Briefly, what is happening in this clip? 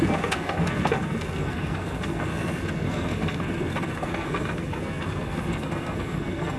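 Car engine running with tyres crunching and crackling over a gravel road, heard from inside the cabin.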